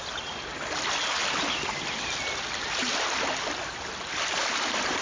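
Small waves lapping at the shore of a loch, a splashing hiss that washes in and out about every second or two.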